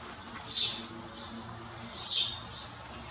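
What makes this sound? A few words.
songbird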